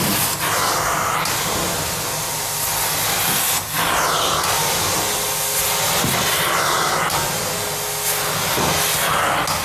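Carpet steam-cleaning extraction wand spraying and sucking water from carpet: a steady, loud hissing rush of vacuum suction that swells and dips as the wand is stroked across the carpet, with a few sharp clicks.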